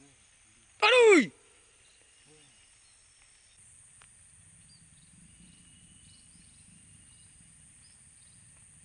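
A man's loud exclamation, 'aduh', a single cry falling sharply in pitch about a second in. Otherwise quiet open-field background: a steady high hiss, a few faint short chirps and a soft low rustle.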